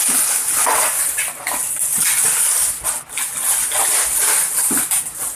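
Thin plastic bags rustling and crinkling as they are shaken open and handled, in irregular crackly bursts. The sound cuts off suddenly near the end.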